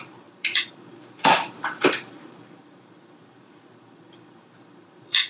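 Four short, sharp clicks: one about half a second in, two more close together in the next second, and one near the end, over a faint steady hum.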